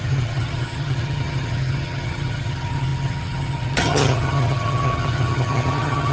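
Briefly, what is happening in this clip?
A Brigadeirinha electric stirring pot (panela mexedora) with a steady low hum.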